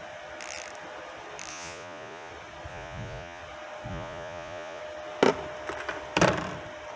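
Ratchet wrench clicking in two short spells while backing out the shift fork's 10 mm bolt on a Toyota C60 transmission. About five seconds in come two sharp metal knocks a second apart, over a steady background hum.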